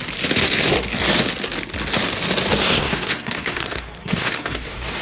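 Cardboard box and its packaging being handled and opened, with continuous crinkling and rustling and a brief pause about two-thirds of the way through.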